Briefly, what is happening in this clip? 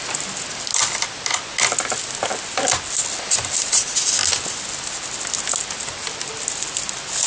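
Irregular light clicks and taps of a small screwdriver and hands working at the screen-frame screws of a Dell XPS M1530 laptop, with a couple of duller knocks as the laptop is handled.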